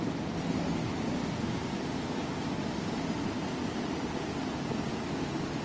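Floodwater rushing steadily over a low concrete spillway crossing, a constant even roar of water spilling over its edge.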